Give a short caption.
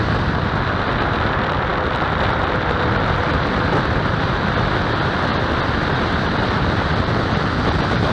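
Wind rushing steadily over the microphone of a camera mounted on an aircraft in flight, with a faint wavering tone underneath at times.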